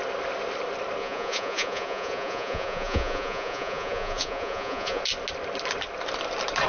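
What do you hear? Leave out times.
Plastic film being peeled off a tofu tray.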